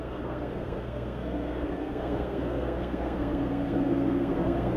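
Steady low rush of a fast river running high with spring runoff, with a faint hum that rises briefly in the middle.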